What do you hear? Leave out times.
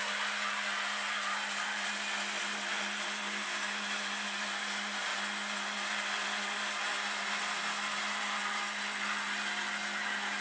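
BMW 3 Series (E36) doing a burnout.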